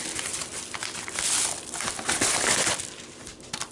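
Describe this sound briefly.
Yellow padded paper mailer envelope being torn open and handled by hand.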